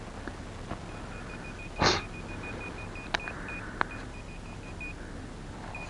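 Metal detector beeping faintly in a quick steady series of short high beeps that pauses briefly twice, with a few faint clicks of digging and one brief louder noise about two seconds in.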